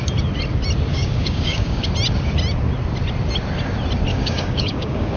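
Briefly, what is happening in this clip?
Many birds calling, with short, quickly sweeping high chirps scattered throughout, over a steady low rumble.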